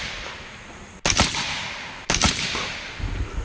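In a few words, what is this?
rifle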